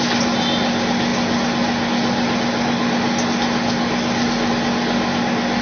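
Potato patties shallow-frying in hot oil in a nonstick pan: a steady soft sizzle, with a steady low hum underneath.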